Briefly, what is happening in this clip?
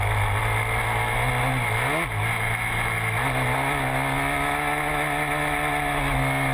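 Yamaha YZ250F dirt bike's 250cc four-stroke single-cylinder engine running under way, its pitch stepping up and down with throttle and gear changes.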